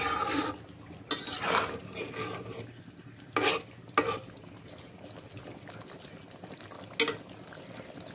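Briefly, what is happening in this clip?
A metal spatula stirring and scraping through beef simmering in gravy in a metal pot.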